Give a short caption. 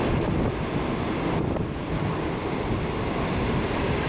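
SS8 electric locomotive and its train of 25Z passenger coaches running through the station.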